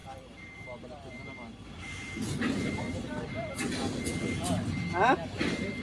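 A tractor-trailer truck's reversing alarm beeping at a steady pace, about three beeps every two seconds, over the rumble of the truck's engine, which grows louder about one and a half seconds in as the rig backs up.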